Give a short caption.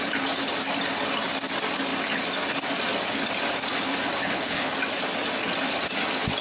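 Aquaponics siphon draining the grow bed into the fish tank through a 3D-printed four-outlet quad head: four streams of water splashing steadily into the tank water, with small crackling spatters.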